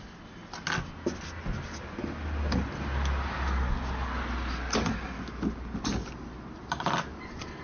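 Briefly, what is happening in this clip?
A hard plastic RV roof vent cover being unfastened and tipped back by hand: scattered clicks, knocks and clinks from its metal mounting brackets and plastic shell.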